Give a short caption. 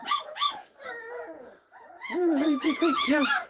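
Bernese mountain dog puppies yipping and whining in quick runs of short, high-pitched calls.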